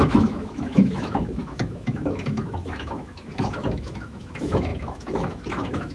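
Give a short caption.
Small waves slapping against a small aluminium fishing boat's hull, with irregular knocks and bumps from movement in the boat.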